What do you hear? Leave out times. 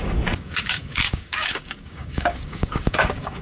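Hand work on wood, most like sawing: scattered sharp knocks and cracks.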